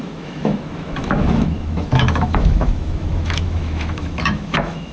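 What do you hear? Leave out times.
Hand tools at work on a wooden wall plate: scattered sharp clicks and knocks of a pencil and metal speed square against the 2x4 lumber and OSB subfloor, over a faint steady hum.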